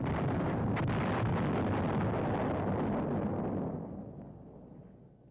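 Dynamite charges detonating a dud 250-pound high-explosive bomb. The blast starts suddenly just under half a second in, stays loud for about three and a half seconds, then dies away.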